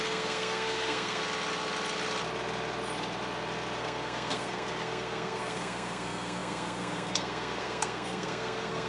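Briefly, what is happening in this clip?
TYM 2515 compact tractor's three-cylinder diesel engine running steadily while it powers the backhoe attachment digging a trench, with a higher tone that comes and goes as the hydraulics work.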